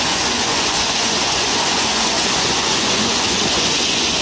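Floodwater rushing steadily, an even unbroken noise of fast-flowing water.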